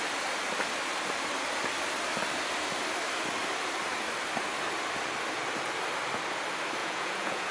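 Steady rush of flowing water, with a few faint footsteps on stone.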